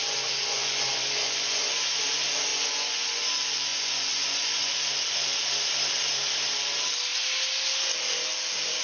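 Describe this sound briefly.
Angle grinder running a blue clean-and-strip abrasive disc over a steel plate, scouring off mill scale and rust with a steady harsh hiss. The motor's whine dips and recovers several times as the disc is loaded against the plate.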